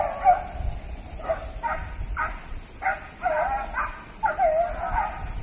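Hunting dogs baying on the scent trail of a running paca: a string of short, faint bays, roughly one or two a second.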